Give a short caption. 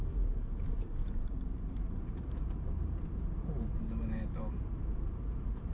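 Steady low rumble of a car's engine and tyres while driving through city streets, heard from inside the cabin.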